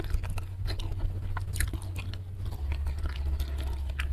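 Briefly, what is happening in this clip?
Close-miked chewing of beef dendeng balado and rice eaten by hand.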